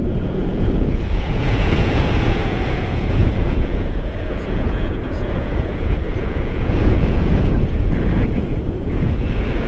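Airflow of a paraglider in flight rushing over an action camera's microphone: a loud, steady, low buffeting rumble of wind noise.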